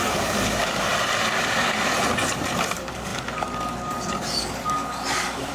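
Compact excavator demolishing a house: engine and hydraulics running while the bucket crunches and drags broken wall and debris, loudest in the first half. Two short steady beeps sound about three and a half and five seconds in.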